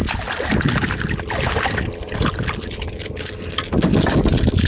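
A hooked fish, a small spotted seatrout, splashing and thrashing at the water's surface beside a kayak as it is brought in. Louder, heavy low bumps take over near the end.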